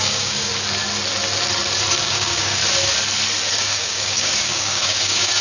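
Chopped raw chicken sizzling in hot mustard oil with fried onions in a kadai, loud as soon as it goes in, and stirred with a spatula that clicks lightly against the pan a few times.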